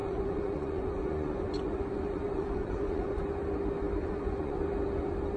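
Steady room noise: an even hiss with a steady mid-pitched hum underneath.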